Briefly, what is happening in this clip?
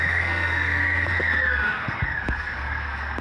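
Dennis Eagle side-loader garbage truck running at the kerb with a steady high whine, its engine revving up in spells while the automated bin arm lifts, tips and lowers a wheelie bin.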